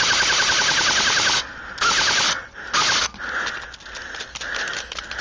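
Airsoft AK-style rifle firing on full auto with a rapid, even ticking. A long burst stops about one and a half seconds in, then two short bursts follow about a second apart.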